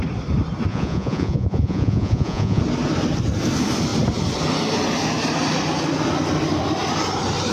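Caterpillar motor grader's diesel engine running as it passes close by, a steady low rumble with a rush of noise that swells from about three and a half seconds in and falls away near the end.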